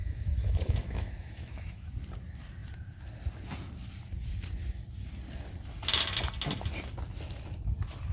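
A calf tearing and chewing a mouthful of fresh grass held out to it, a crackly rustle of grass blades that is loudest about six seconds in, over a low rumble.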